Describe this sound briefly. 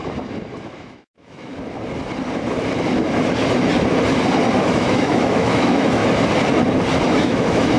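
Long freight train of loaded covered hopper wagons rolling steadily past, their wheels running over the rails.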